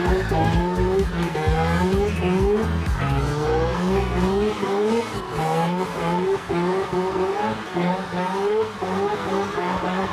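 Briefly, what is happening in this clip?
Nissan 240SX's turbocharged 20B three-rotor rotary engine revving hard in a burnout, its pitch climbing and dropping back again and again, with the rear tyres squealing as they spin.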